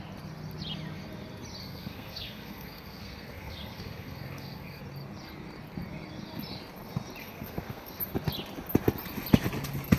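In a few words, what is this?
horse hooves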